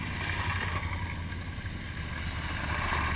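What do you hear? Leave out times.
Motorcycles running along a gravel road, heard under wind noise on the microphone.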